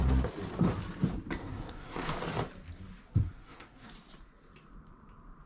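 Irregular footsteps, knocks and rustling as someone moves across a floor littered with boxes and debris, quieter in the last couple of seconds.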